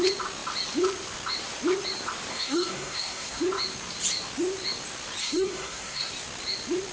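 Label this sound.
animal call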